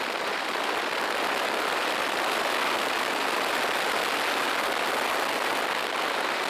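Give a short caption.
Motorcycle riding at speed.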